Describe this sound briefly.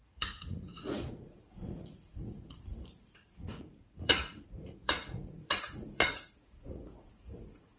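Close-up chewing and mouth smacking of a person eating pork and rice, with short sharp clicks, some of them a spoon and fork tapping a plate.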